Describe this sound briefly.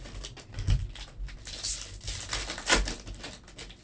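Foil trading-card pack wrappers crinkling and tearing as packs are ripped open and handled, in irregular crackles.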